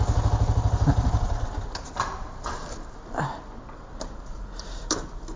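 Harley-Davidson MT350's single-cylinder engine running with a fast, heavy low beat that eases off about one and a half seconds in as the bike moves off, followed by a run of sharp clicks and knocks.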